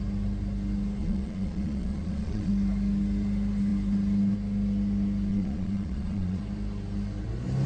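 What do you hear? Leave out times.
Lamborghini Aventador SV Roadster's V12 engine through its Capristo exhaust, running at steady revs while cruising with a constant droning note.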